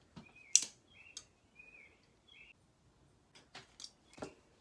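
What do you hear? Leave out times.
Balisong trainer (practice butterfly knife) being flipped and handled: irregular sharp metallic clicks and clacks as the handles swing and strike the blade and spring latch. The clicks are scattered unevenly throughout.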